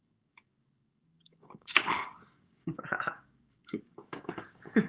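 Short, irregular bursts of breathy vocal noise and mouth sounds from people close to a phone microphone, after a near-silent start. The loudest burst comes about two seconds in, and more follow near the end.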